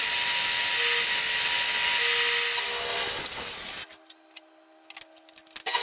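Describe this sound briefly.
Delta benchtop belt sander running.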